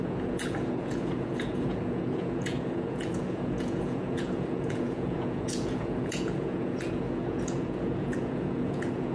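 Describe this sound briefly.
Raw green apple being chewed.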